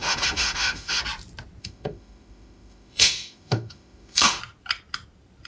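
A knife rasping as it saws through raw pork ribs on a wooden cutting board. Then a ring-pull on a can of Coca-Cola is opened: two sharp cracks a little over a second apart, with a few small clicks.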